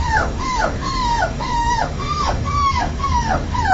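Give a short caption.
Beagle puppy whimpering.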